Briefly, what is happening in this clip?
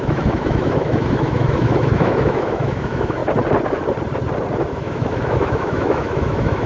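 A vehicle engine running steadily, with wind noise on the microphone, while travelling along the road.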